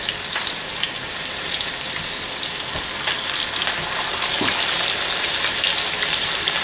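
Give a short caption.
Flour-dredged pork chops frying in hot oil in a cast-iron skillet.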